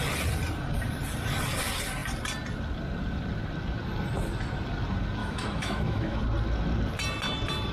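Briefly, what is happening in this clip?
Long metal ladle clinking and scraping against steel woks as it stirs frying tomatoes and meat over a charcoal fire. There are several sharp ringing clinks.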